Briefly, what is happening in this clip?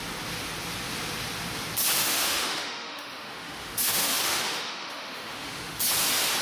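Suppressed DPMS AR-15 in .223 with a Gemtech M402 suppressor fired slowly.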